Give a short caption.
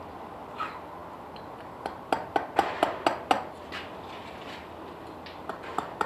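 A chisel struck with a mallet, cutting into limestone.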